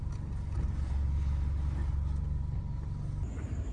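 A Toyota car running, heard from inside the cabin as a steady low engine and road rumble that eases off about three and a half seconds in.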